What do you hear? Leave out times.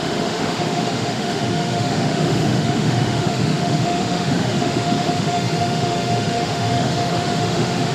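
Automatic car wash tunnel machinery heard from inside a car.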